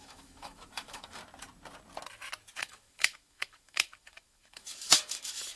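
Hand snips cutting along a circle in thin sheet metal: irregular sharp snipping clicks, a few much louder ones in the second half.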